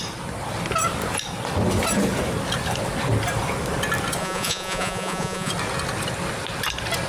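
Manual caulk gun being squeezed to lay beads of construction adhesive: a string of irregular short clicks and ticks from the trigger and plunger rod.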